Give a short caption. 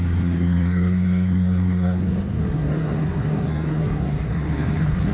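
Diesel tractor engines at a silage clamp: a low rumble.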